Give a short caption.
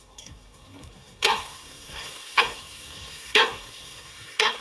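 A slotted metal spatula stirring shredded chicken into a thick, creamy cheese mixture in a cast-iron skillet over heat.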